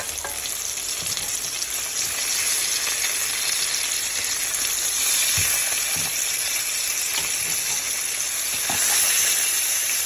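Rohu fish steaks shallow-frying in hot oil in a pan: a steady, loud sizzle. A few short knocks of a spatula against the pan come through as the pieces are turned over.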